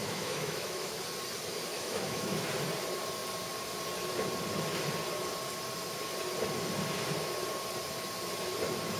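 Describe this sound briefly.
Johannisberg 104 cylinder die-cutting press running and feeding sheets.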